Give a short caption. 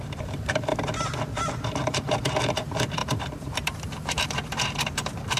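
Socket ratchet and extension clicking and clinking on metal while working at the 10 mm bolt of a car's shifter assembly, with many quick, irregular clicks throughout.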